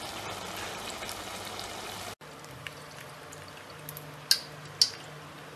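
Murukku deep-frying in hot sunflower oil, a steady crackling sizzle. After an abrupt cut, the sound turns quieter with a low hum, and a metal ladle clinks sharply twice against the pot about four and a half seconds in as the fried murukku is lifted out.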